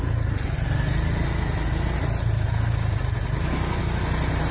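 Motorcycle engines running steadily at low speed, heard from the seat of a moving motorcycle with other motorcycles riding close by.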